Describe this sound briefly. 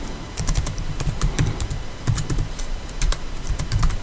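Typing on a computer keyboard: a run of light key clicks at an uneven pace, with short pauses between bursts.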